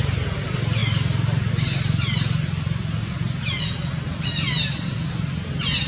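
Short, high-pitched animal squeaks, about seven of them at irregular intervals, each falling steeply in pitch, over a steady low rumble.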